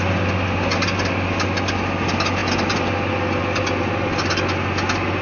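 John Deere 8300T track tractor's diesel engine running steadily while the tractor drives in gear, heard from inside the cab as a low, even drone. Scattered light clicks come and go over it at irregular moments.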